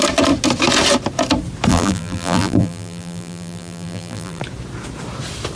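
Rapid clicks and knocks of hard plastic parts being handled as a clear plastic siphon bell is set down over its standpipe inside a plastic grow tray, lasting about three seconds.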